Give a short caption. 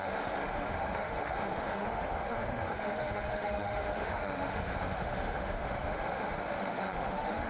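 A homemade quadcopter's electric motors and propellers, heard close up from its onboard camera.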